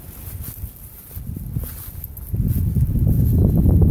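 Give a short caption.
Wind buffeting the microphone.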